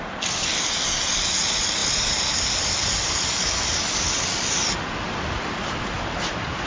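Aerosol can of penetrating oil sprayed through its straw onto a rusty axe head: one continuous hiss of about four and a half seconds that starts and stops abruptly.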